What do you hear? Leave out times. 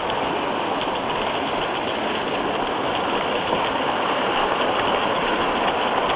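Märklin model trains running on the layout track: a steady, even whirr and rattle of small motors and wheels on the rails.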